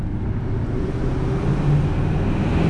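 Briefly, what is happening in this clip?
Ford pickup truck's engine and road noise heard from inside the cab while driving.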